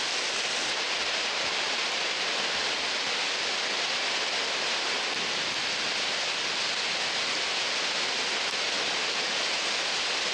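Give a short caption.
Steady hiss of small surf waves breaking and washing over a shallow sandy beach.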